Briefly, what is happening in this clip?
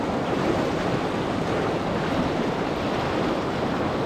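Mountain river water rushing steadily over a shallow riffle, with wind buffeting the microphone at times.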